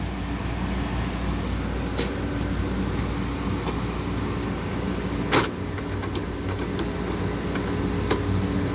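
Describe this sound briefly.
Carrier rooftop package unit running on a first-stage cooling call, its blower and compressor giving a steady mechanical hum. A few sharp clicks sound over it.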